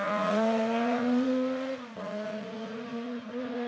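VW Golf Mk3 rally car engine revving hard as the car accelerates away. The pitch climbs for about two seconds, drops sharply at an upshift, then pulls on with a couple of brief dips.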